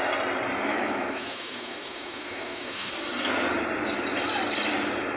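Loaded logging truck on a ferry ramp, with a loud hiss of air from its air brakes that starts sharply about a second in and cuts off about two seconds later.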